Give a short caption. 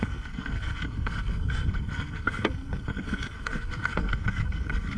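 Wind rumbling on the microphone of a model rocket's onboard camera.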